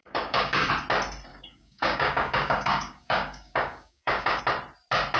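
Repeated knocking on a paneled wooden door, in five quick bursts of three to six knocks with short pauses between.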